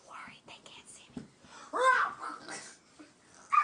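Whispering voices, broken about two seconds in by a loud, high-pitched vocal cry that rises and falls in pitch, and by a shorter high cry near the end.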